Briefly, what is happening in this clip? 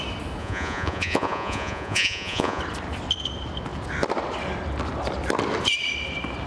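Tennis rally on a hard court: the ball struck back and forth by racquets and bouncing, at irregular intervals, with players' shoes squeaking briefly on the court surface several times.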